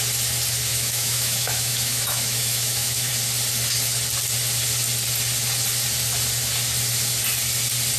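Polish sausage frying in a tablespoon of bacon grease in a pan: a steady sizzle with scattered small crackles.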